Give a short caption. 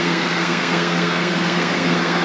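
Steady hum and even hiss of a running electric fan.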